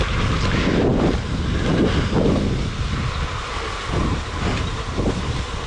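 Wind buffeting the microphone while cycling: a loud low rumble that surges and eases in gusts.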